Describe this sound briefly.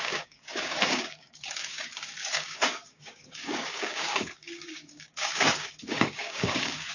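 Plastic bags and cellophane wrapping crinkling and rustling as they are handled and pulled out of a cardboard box, in irregular bursts with sharp crackles.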